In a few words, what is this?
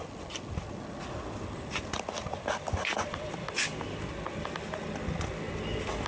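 clicks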